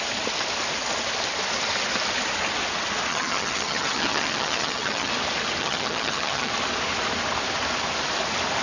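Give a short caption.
Irrigation water running along a concrete channel and pouring over a small concrete spillway.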